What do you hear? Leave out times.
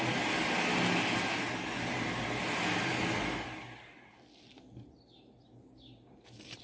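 Steady background noise with a low hum.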